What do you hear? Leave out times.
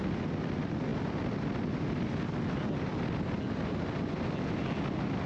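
Steady rush of wind over the microphone over the drone of a Honda CB1300SB motorcycle riding at a steady speed.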